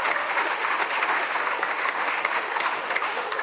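Audience applauding: dense, steady clapping from a large crowd, beginning to taper off near the end.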